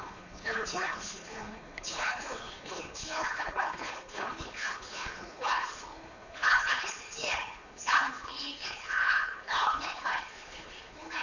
MRT GuanDu Station (Tamsui Line) - MRT Tamsui Line (From ChungYi Station to GuanDu Station)